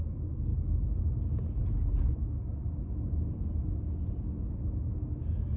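A car driving up a street, heard from inside the cabin: a steady low rumble of engine and road noise.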